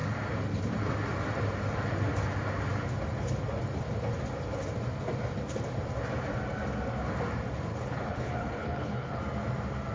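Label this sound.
tram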